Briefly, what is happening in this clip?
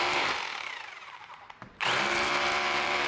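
Dongcheng rotary hammer in chisel mode, its flat chisel bit hammering into a concrete block.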